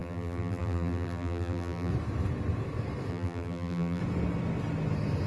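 Steady low rumble of street traffic, with a steady low hum joining about three and a half seconds in.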